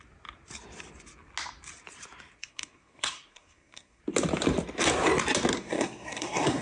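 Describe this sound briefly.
Scattered small clicks of a plastic double-sided tape roller being turned over in the hands.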